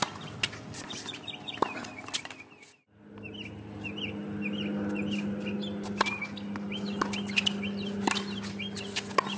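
Outdoor tennis play: sharp knocks of racquet strikes and court footfalls, with birds chirping over and over. The sound drops out briefly about three seconds in, comes back with a steady low hum underneath, and cuts off abruptly shortly before the end.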